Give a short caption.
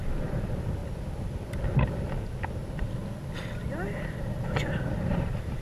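Steady low rumble of wind on the microphone.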